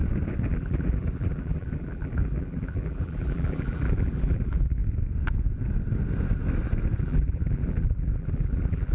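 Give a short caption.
Honda CB500 parallel-twin engine running at speed, heavily buffeted by wind noise on the microphone.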